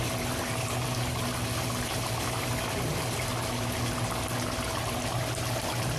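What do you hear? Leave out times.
Thick chicken curry gravy bubbling as it simmers in a metal pot, a continuous wet bubbling with many small pops, over a steady low hum.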